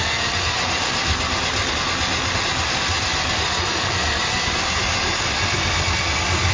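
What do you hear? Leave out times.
Handheld electric drum drain auger running steadily, its cable spinning in a kitchen sink drain line choked with grease.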